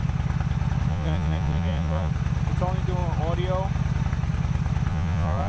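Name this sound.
motorcycle engine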